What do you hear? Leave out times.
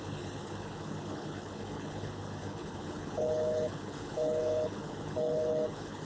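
Telephone busy tone heard through a smartphone's speakerphone.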